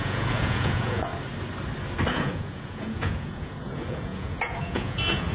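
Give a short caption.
Metal spatulas striking a flat iron griddle while chopping kothu parotta.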